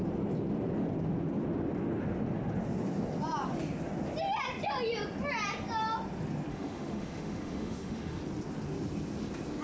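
Raw salmon chunks sizzling in a hot wok, a steady frying noise, with a child's high voice calling out briefly in the middle.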